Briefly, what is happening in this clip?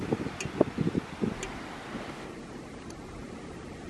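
Wind buffeting the camera microphone: a loud, low rumble that rises and falls in irregular gusts.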